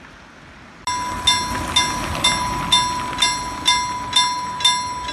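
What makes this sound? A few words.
crossing bell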